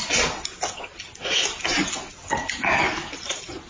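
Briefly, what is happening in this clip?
Two people eating at close range.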